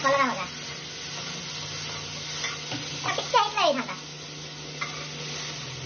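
Vegetables sizzling as they fry in hot oil in a pan while being stirred. A man's voice breaks in briefly twice, about one second and about three and a half seconds in.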